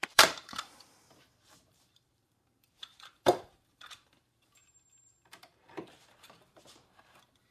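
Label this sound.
drill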